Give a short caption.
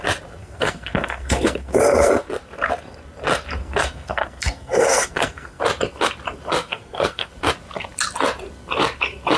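Close-miked eating: many crisp crunching bites and chewing of young radish kimchi bibimbap, with a few longer, louder bursts spread through.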